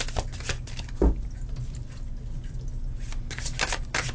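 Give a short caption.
A gold-edged tarot deck being shuffled by hand.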